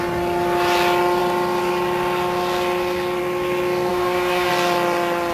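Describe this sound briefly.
A gyroplane's 120 hp Yamaha snowmobile engine and pusher propeller running steadily in flight overhead.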